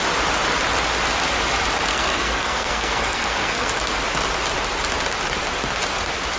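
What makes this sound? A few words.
rain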